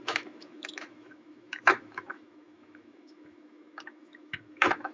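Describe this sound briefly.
Hands handling a plastic toy excavator and lumps of Play-Doh: scattered small plastic clicks and knocks with soft squishes of the dough, over a faint steady hum.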